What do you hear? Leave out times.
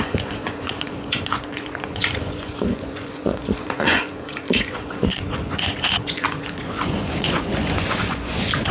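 Biting and chewing corn on the cob, close to a clip-on microphone: scattered crisp crunches and wet mouth clicks.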